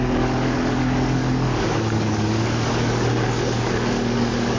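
Mercury 90 SaltWater outboard motor running at cruising speed: a steady engine drone whose pitch dips slightly about two seconds in, over the rush of the wake and spray.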